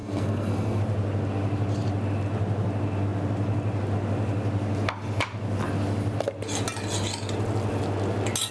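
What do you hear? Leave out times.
Steady low hum of kitchen equipment, with several sharp clinks of a metal spoon against a stainless-steel saucepan and bowl.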